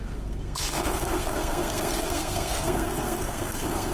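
Garden hose spray-gun nozzle switched on suddenly just under a second in, then a steady shower of water spraying onto a shallow black plastic bird-water dish to rinse it out.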